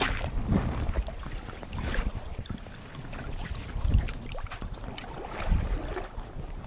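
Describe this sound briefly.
Water splashing and sloshing in irregular bursts in a stream, over a low rumble of wind on the microphone.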